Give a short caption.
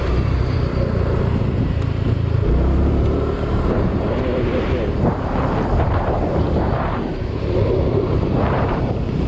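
Wind rushing over the microphone of a moving motor scooter, with the scooter's engine running underneath. The engine pitch rises and falls a few times.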